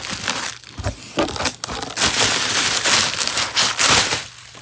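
Plastic bubble wrap being crinkled and pulled up out of a cardboard box, a rustling crinkle with a few sharp crackles, the loudest about four seconds in.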